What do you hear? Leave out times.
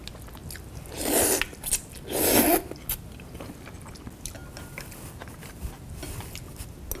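A man slurping ramen noodles and broth from a bowl.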